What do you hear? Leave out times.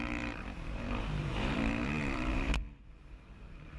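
Dirt bike engine revving up and down as the bike climbs and carves across sand dunes, with a steady rumble of wind on the microphone.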